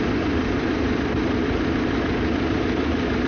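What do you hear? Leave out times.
Level crossing warning bell ringing steadily while the barrier is down.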